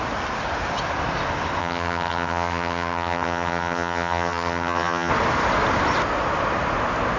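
Steady outdoor background noise that swells a little about five seconds in, with a few faint, short, high chirps.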